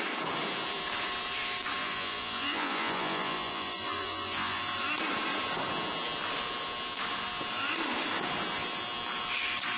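A tennis rally: sharp pops of a tennis ball off racquet strings and the court, in pairs less than a second apart about every two and a half seconds, echoing in a large hall over a steady hum.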